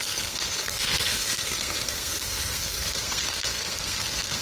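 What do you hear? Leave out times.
Pork and vegetables sizzling on a wire mesh grill over charcoal, a steady hiss broken by sharp pops and crackles several times.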